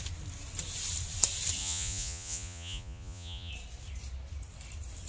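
Dry sticks rustling and clattering as they are pulled from a stacked pile and handled, with a burst of rustling at the start and a run of sharp cracks and clicks about a second in. Birds chirp briefly in the middle.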